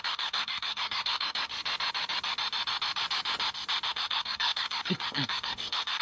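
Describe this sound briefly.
Handheld spirit box sweeping through radio stations and playing through a small external speaker.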